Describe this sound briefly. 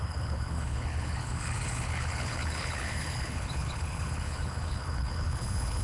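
450-size electric RC helicopter flying at a distance: a thin high whine from its motor and rotor that wavers slightly in pitch, over a steady low rumble.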